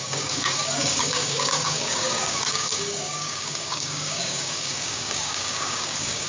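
Freshly added chopped onion sizzling in hot oil in a pot, to be lightly browned. A spoon stirs it, knocking and scraping against the pot a few times in the first half.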